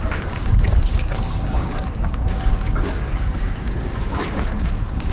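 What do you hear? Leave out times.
Waterbirds on a lake giving short duck-like calls, scattered through, over a steady low rumble.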